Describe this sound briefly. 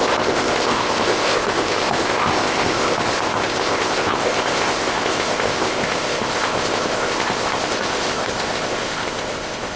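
Steady hiss of rain with a scattered patter of sharp drop clicks.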